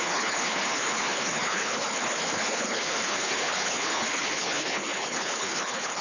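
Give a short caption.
Water rushing steadily over boulders in a shallow rocky stream.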